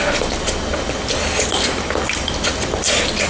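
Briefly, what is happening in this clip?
A person chewing a mouthful of food with the mouth closed, close to the microphone: faint, scattered wet clicks and small mouth noises.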